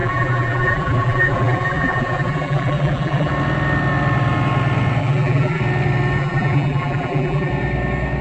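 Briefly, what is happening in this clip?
New Holland T7.225 tractor's six-cylinder diesel engine running steadily under load while pulling a reversible mounted plough through the soil.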